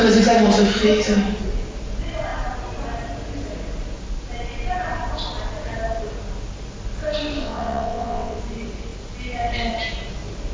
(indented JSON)
{
  "title": "Quartier des Bruyères, Ottignies-Louvain-la-Neuve, Belgique - I didn't make my homeworks",
  "date": "2016-03-11 16:40:00",
  "description": "A girl discussing in a corridor, with a skype communication, because she didn't do her homeworks.",
  "latitude": "50.67",
  "longitude": "4.61",
  "altitude": "117",
  "timezone": "Europe/Brussels"
}